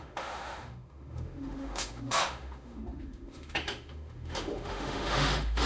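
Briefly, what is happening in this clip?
Cordless drill run in short bursts against a masonry wall, with clicks in between.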